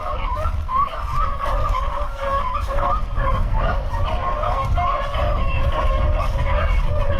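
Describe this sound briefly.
A pack of beagles baying together on a rabbit's track, many overlapping voices throughout, over a low rumble of wind and handling noise on the microphone.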